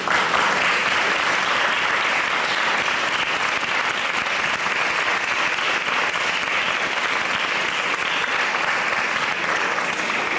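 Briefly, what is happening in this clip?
Audience applauding.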